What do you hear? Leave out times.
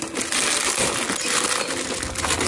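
Black plastic courier mailer being slit with a box cutter and torn off a cardboard box, the plastic crinkling and tearing in a run of irregular rustles.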